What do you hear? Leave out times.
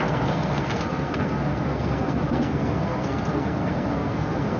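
Excavator diesel engine running steadily under load as it demolishes the building.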